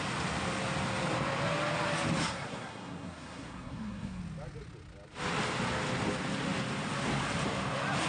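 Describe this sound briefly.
Mitsubishi Pajero engine revving up and down under load as the 4x4 climbs through deep mud, with the pitch rising and falling several times. Voices of onlookers are heard.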